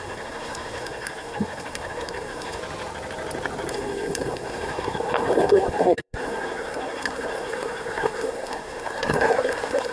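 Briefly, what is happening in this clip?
Muffled underwater sound picked up by a submerged camera: a steady hum with scattered clicks and crackles throughout.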